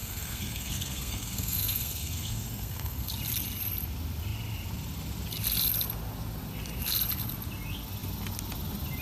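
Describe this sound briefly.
Handling noise and scattered clicks from a baitcasting rod and reel being worked, over a steady low outdoor rumble.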